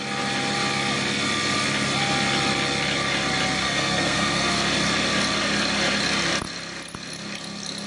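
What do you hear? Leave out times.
Milling machine spindle running steadily while an end mill cuts an aluminium bar held in a vise.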